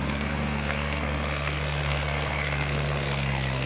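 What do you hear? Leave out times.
Mahindra Arjun 605 tractor's four-cylinder diesel engine running steadily under heavy load as it pulls a fully loaded trolley up a steep climb.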